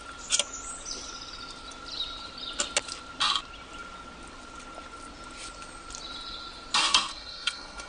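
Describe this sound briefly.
Metal spoon clinking and scraping against the stainless-steel inner pot of an Instant Pot while cooked rice pilaf is scooped, with a handful of sharp clinks.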